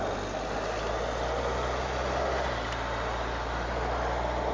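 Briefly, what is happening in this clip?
Jet airliner engines on the runway during landings.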